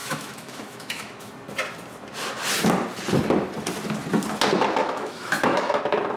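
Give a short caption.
Hands opening a cardboard shipping box and pulling out a boxed laptop: rustling, scraping and knocks of cardboard and packing.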